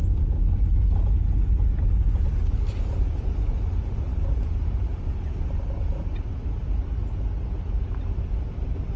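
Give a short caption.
Car driving along a gravel road, heard from inside the cabin.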